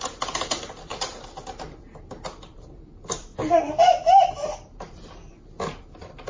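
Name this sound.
cat scratcher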